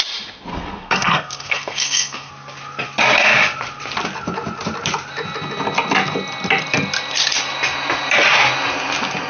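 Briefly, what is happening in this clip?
Steel bar clamps clinking and clicking as they are slid into place and screwed tight.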